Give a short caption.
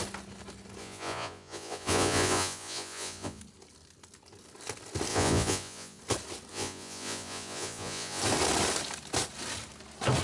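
Thin plastic wrap around a stack of insulation packs being cut open and pulled away by hand, crinkling and rustling in irregular bursts.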